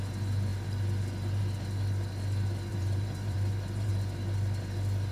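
Steady low background hum, unchanging throughout, with no other distinct sound.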